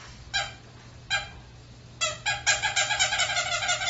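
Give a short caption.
Squeakers in a pair of toddler's squeaky shoes being squeezed: two single squeaks.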